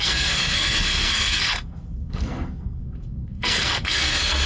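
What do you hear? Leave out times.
Cordless drill running in three bursts, each spinning up quickly.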